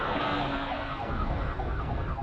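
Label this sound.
siren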